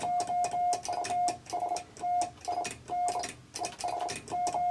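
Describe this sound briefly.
Hand-sent Morse code: a steady single-pitch tone keyed on and off in dots and dashes, with quick runs of dots, sent on a semi-automatic bug key. The metal key contacts click sharply with each keying.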